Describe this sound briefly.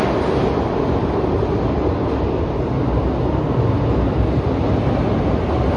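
Market-Frankford Line subway train pulling out of an underground station.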